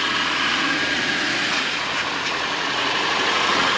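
Toyota Hilux 4WD's engine running at low revs as it crawls up a steep sandy slope, getting slowly louder as it comes closer.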